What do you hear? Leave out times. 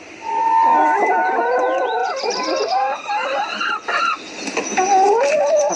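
Chickens clucking and calling.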